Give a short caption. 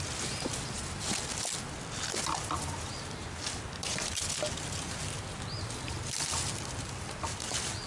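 Swiss Army knife blade whittling a freshly cut, leafy stick.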